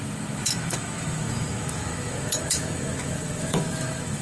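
A handful of sharp, separate clinks and knocks, about six, as a metal spoon and a stone pestle strike a glass bowl and a stone mortar while fried tomatoes are tipped in and crushed into chilli paste.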